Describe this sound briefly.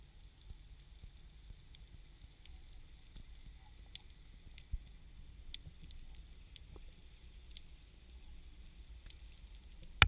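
Underwater ambience heard through a camera's waterproof housing during a breath-hold spearfishing dive: a steady low rumble with scattered faint clicks and crackles.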